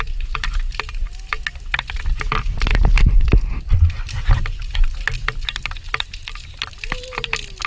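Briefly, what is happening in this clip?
Rain falling, with many sharp irregular taps of drops striking close by, over a steady low rumble.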